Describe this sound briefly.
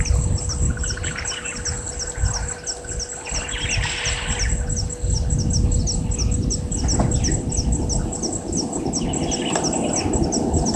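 Bush ambience: an insect chirps in a rapid, even, high-pitched pulse throughout while birds call now and then.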